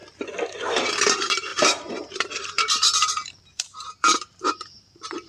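Metal camping cookware and steel containers clinking and knocking together as gear is taken out of a backpack, with rustling handling noise in between.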